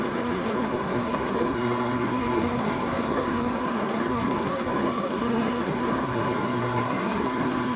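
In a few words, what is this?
lathe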